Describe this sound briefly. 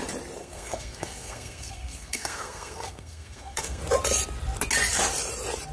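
A metal spatula stirs and scrapes through raw mango chutney as it sizzles and bubbles in a metal wok. The spatula clinks against the pan now and then.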